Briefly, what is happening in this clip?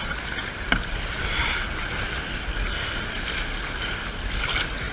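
Kayak paddle strokes dipping and splashing in choppy water, with a few sharper splashes. A steady low rumble of wind on the microphone runs underneath.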